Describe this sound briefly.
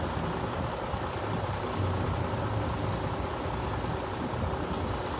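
Steady road-vehicle engine noise, like a lorry idling, with a continuous low rumble and hum and no distinct events.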